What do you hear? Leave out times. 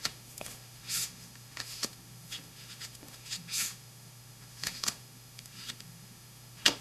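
Oracle cards being picked up, flipped and slid across a wooden tabletop: soft, scattered swishes and taps.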